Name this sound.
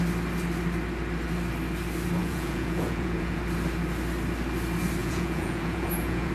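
subway train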